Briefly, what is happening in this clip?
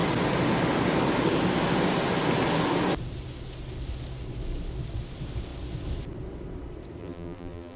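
Car driving through a rainstorm, heard from inside: steady tyre and road noise on a wet road with rain on the car.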